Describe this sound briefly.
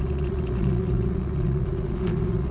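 Boat's outboard motor running steadily at low trolling speed, an even hum over a low rumble.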